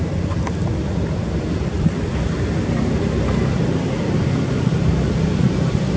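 Steady low rumbling wind noise on the microphone outdoors, with a faint tap about two seconds in.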